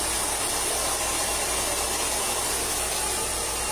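Handheld hair dryer running steadily, blowing air through short hair; a constant rush of air that holds the same level throughout.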